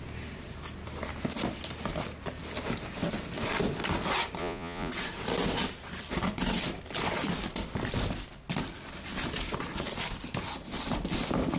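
Cardboard shipping box being handled and torn open: irregular crinkling, rustling and tearing, with a few sharper, louder scrapes among them.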